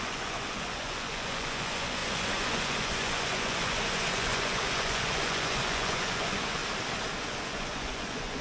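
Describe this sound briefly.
Steady rushing of falling water from a waterfall and mountain stream.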